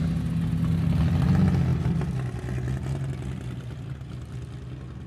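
Chevrolet Caravan's 4.1-litre six-cylinder engine running as the wagon drives off. The revs rise slightly about a second in, then the sound fades as the car moves away.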